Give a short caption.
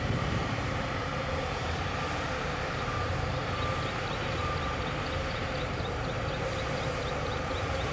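Heavy diesel earthmoving machinery (bulldozers and dump trucks) running steadily under load. A reversing alarm beeps in short runs of repeated beeps now and then.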